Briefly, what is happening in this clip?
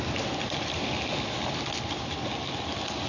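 HO scale model freight train rolling along the track: a steady rumble of the running train with many light, quick clicks from the wheels on the rails.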